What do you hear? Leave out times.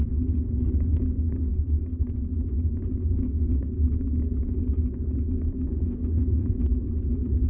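Mountain bike riding along a gravel track: a steady low rumble of tyres rolling on gravel and wind on the microphone, with faint ticks and rattles scattered through it.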